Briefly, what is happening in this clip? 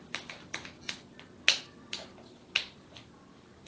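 Percussive massage.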